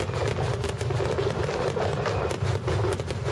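Aerial fireworks bursting, with a dense run of irregular sharp crackles from glittering crackling-star shells over a steady low rumble.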